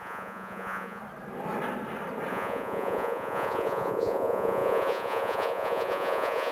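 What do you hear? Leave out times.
Jet engine noise from an RAF Eurofighter Typhoon flying a display pass.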